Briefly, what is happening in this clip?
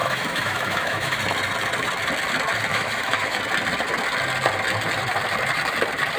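Fountain water jet falling steadily into a pond, an even splashing rush.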